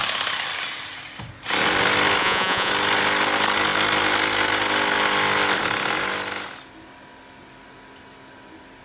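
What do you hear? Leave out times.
Electric hammer drill boring into a wall, run in four bursts.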